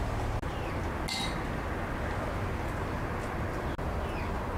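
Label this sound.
dishes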